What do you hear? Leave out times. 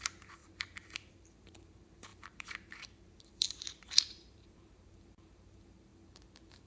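Plastic screw caps of a small contact lens case being twisted off: a run of sharp clicks and light pops.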